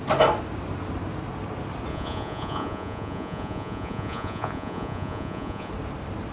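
A single clink about half a second in, then tea being poured from a saucepan through a steel tea strainer into a glass cup, a steady faint pouring with a couple of small ticks.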